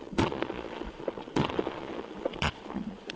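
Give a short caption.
A 39-shot consumer firework cake firing.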